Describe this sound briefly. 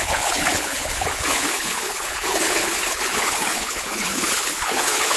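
Small mountain river rushing steadily.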